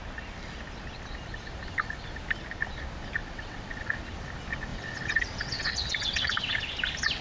multitrack recording from the footbridge: soundscape mixed with hydrophone